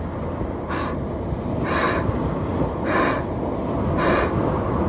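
A man inflating a white inflatable bladder by mouth through its valve: six breaths about a second apart. Steady wind noise on the microphone underneath.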